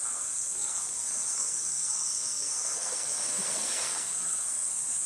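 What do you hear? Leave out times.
Steady high chorus of summer cicadas.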